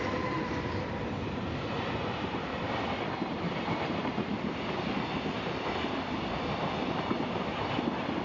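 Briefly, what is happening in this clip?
Container freight train, hauled by an EH500 electric locomotive, passing close by.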